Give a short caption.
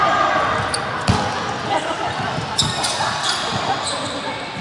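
Volleyball rally in a large sports hall: the ball is struck several times, with sharp impacts.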